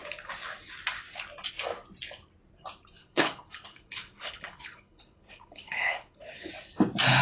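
Wet, irregular squelching and smacking of someone eating rice and fish gravy by hand, with chewing. A short, louder sound from a person's voice comes near the end.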